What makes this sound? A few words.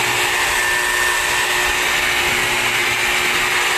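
rotary polisher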